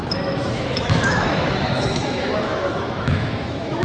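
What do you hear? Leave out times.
Youth basketball game sounds: a ball bouncing on a gym floor among many voices of players and spectators.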